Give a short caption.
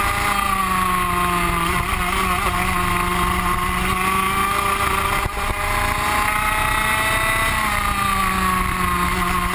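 Rotax Max 125 single-cylinder two-stroke kart engine at racing speed, heard from onboard the kart.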